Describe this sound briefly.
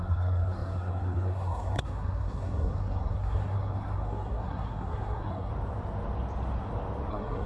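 Steady low rumble and hiss of outdoor background noise.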